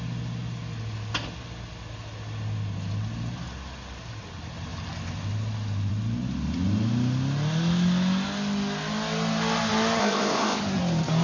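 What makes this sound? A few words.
car engine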